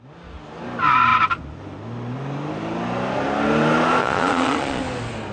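A car's tires squeal briefly about half a second in. Then the car's engine accelerates, rising in pitch and growing louder before easing off near the end.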